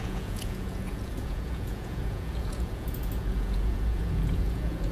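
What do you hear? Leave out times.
Steady low hum of room or microphone noise.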